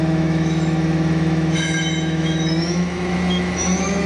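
Mori Seiki NH5000 DCG horizontal machining center's spindle running free at about 9,500 RPM with a steady hum. Higher whistling tones join about two seconds in, and the hum steps up in pitch about three seconds in as the spindle speeds up.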